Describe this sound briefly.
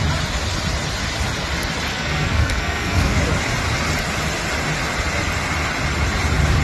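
Street traffic on rain-soaked, flooded city roads: a steady wash of car and tyre noise on wet pavement, with people's voices in the background.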